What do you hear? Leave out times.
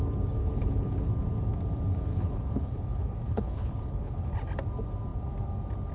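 Steady road and engine rumble inside a moving car's cabin.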